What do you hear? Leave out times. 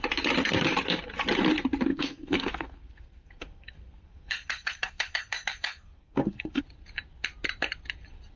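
Toy cutting fruit being sliced: the hook-and-loop pads holding the plastic fruit halves rip apart in repeated short tears, each a run of rapid ticks. Between the tears come taps and clacks of the plastic pieces and the wooden toy knife on a wooden board.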